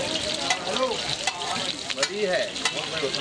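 Hot oil sizzling and crackling around a whole masala-coated fish shallow-frying on a flat iron griddle, with many sharp little pops throughout.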